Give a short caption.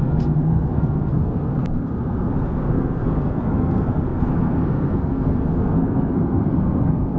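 A car driving: a steady, low rumble of engine and road noise.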